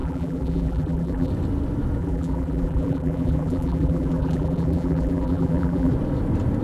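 Steady car cabin noise from a car being driven along: a low engine and tyre rumble that stays even throughout.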